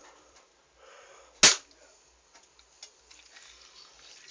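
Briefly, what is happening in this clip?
Handling noises: scattered clicks and short stretches of rubbing or scrubbing.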